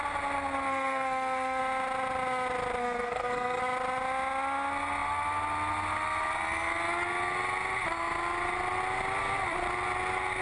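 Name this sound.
motorcycle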